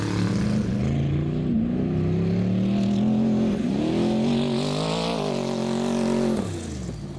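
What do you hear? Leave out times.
Twin-turbo off-road race truck engine revving hard, its pitch climbing and dropping again and again as the throttle is worked.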